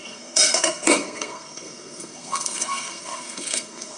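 A stainless steel plate holding small steel spice bowls being moved on a stone counter: two sharp metal clinks about half a second apart near the start, then softer rattling of the bowls.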